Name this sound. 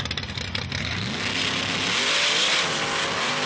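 car engine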